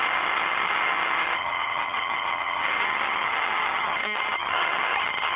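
ZX Spectrum-style cassette data loading sound: a dense, harsh screech of noise at a steady level, which cuts off suddenly near the end as the loaded screen is complete.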